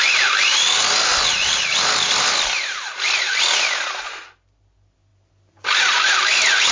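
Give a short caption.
A more powerful electric drill with a long bit boring into a hard wall, its motor whine rising and falling as the trigger is worked.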